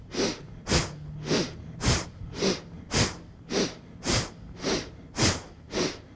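Bhastrika (bellows) breathing: forceful breaths drawn in and pushed out through the nose in a steady rhythm, about two a second, each a short rush of air.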